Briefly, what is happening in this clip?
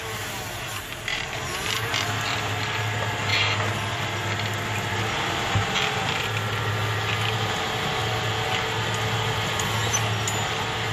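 Tractor engine running steadily under load, pulling a mounted reversible plough through hard ground, heard from the cab, with a few scattered clicks and rattles.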